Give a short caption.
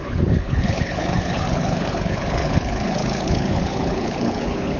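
Go-kart engines running as the karts drive around the track: a steady engine drone whose note slowly falls in pitch.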